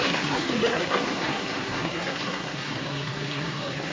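Vehicle engine idling steadily, with voices fading out in the first second.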